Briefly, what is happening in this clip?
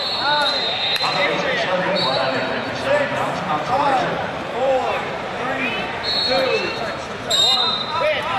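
Arena hubbub of many overlapping voices echoing in a large hall.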